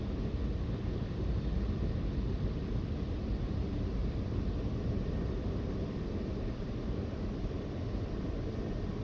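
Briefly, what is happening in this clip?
Tammermatic T700 Lux rollover car wash working over the car, heard from inside the car's cabin: a loud, steady rumbling rush of the machine's brushes and water or air against the body.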